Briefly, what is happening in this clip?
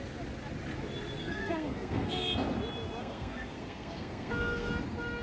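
Roadside traffic noise with people talking around.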